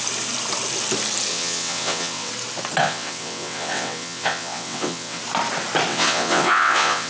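Pork chops frying in hot oil with a steady sizzle. Several sharp knocks and clatters in the second half, the loudest about a second before the end.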